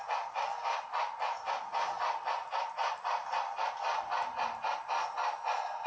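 Model steam locomotive's sound system playing steam exhaust chuffs at a steady rate of about four a second, each a hissing puff, with almost no low end as from a small speaker.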